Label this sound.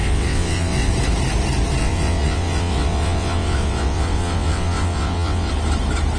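diesel locomotive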